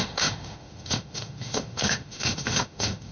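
A deck of tarot cards being shuffled by hand: a run of uneven, crisp clicks and flicks as the cards slip against each other.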